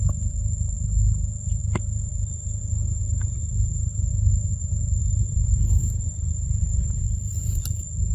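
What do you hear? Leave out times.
Forest ambience: a steady low rumble under a continuous high insect whine.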